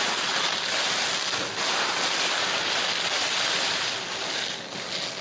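Kittens rustling and crinkling tissue paper and a gift bag as they play in it, an irregular rustle that swells and dips.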